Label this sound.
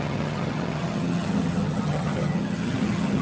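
car engine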